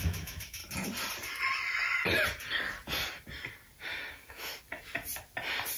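Mostly near silence, with a faint short cough at the start and another about one and a half seconds in.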